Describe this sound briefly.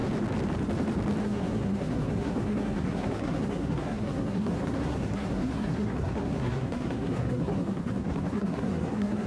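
LMS Black Five 4-6-0 steam locomotive no. 45379 working a train, heard at close range from the coach coupled behind it. A steady din of the engine and wheels on rail, with wind buffeting the microphone.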